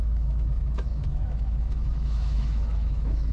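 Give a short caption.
A car driving: a steady low rumble of engine and road noise, with a few faint clicks over it.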